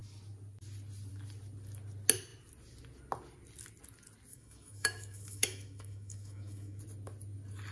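A spoon mixing flour into minced fish in a glass bowl: soft scraping with several sharp clinks of the spoon against the glass, over a low steady hum. The sound cuts off abruptly near the end.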